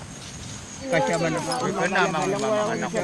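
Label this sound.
voice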